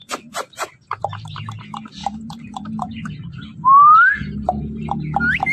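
Indian ringneck parakeet making a run of quick clicks and short chirps, then a loud rising whistle about four seconds in, followed by more chirps and short rising whistles near the end.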